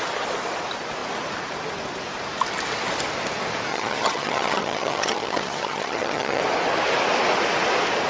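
Surf washing up a sandy beach: a steady hiss of breaking waves that swells a little toward the end, with a few faint ticks in the middle.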